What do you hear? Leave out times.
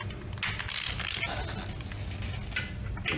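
Scattered sharp metal clicks and a short burst of ratcheting as the bolts of a centrifugal pump's seal cover are worked with a ratchet and a torque wrench, over a steady low hum.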